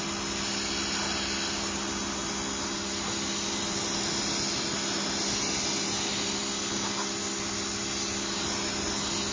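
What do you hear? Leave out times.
Electric pressure washer running steadily: a motor-and-pump hum under the hiss of the water jet spraying onto concrete.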